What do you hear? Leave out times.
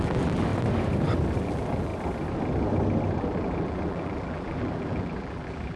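Fireworks going off.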